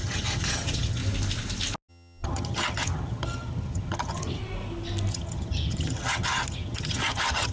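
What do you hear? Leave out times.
Chef's knife cutting on a wooden cutting board.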